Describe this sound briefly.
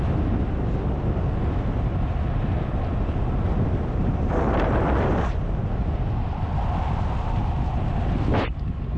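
Wind buffeting the microphone of a camera on a moving road bike, a steady low rumble.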